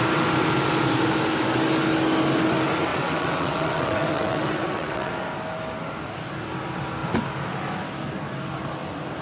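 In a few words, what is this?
car engine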